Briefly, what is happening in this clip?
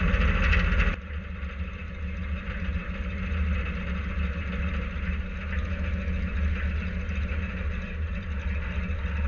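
Yak-52's nine-cylinder radial engine running on the ground, loud and steady.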